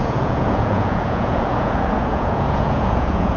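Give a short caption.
Street traffic.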